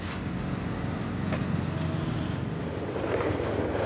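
Steady road-traffic and vehicle noise, with three short sharp clicks, the loudest about three seconds in.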